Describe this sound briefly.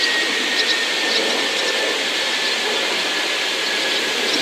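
Jet engines of a Boeing 747-400 coming in to land: a high whine slowly falling in pitch over a steady rushing noise.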